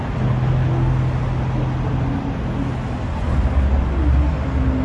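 Street noise from a motor vehicle running close by: a steady low engine hum, with a deeper rumble swelling about three and a half seconds in.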